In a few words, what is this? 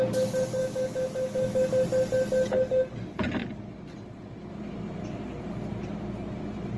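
subway train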